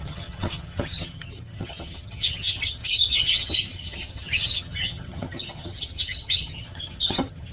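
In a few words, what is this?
lovebird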